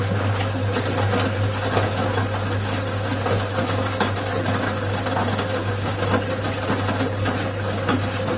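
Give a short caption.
Siemens Siwamat 285 washing machine's drum motor tumbling the load in the wash.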